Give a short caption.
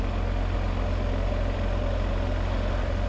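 BMW R1250GS Adventure's boxer-twin engine running at a steady cruise with wind noise, heard from the rider's position.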